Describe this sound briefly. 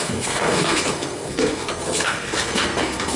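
American Eskimo puppies play-fighting on a cardboard box: short little growls and whines mixed with irregular scratching and knocking of paws and teeth on the cardboard.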